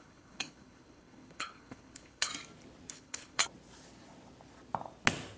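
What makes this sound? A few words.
spoon and bowl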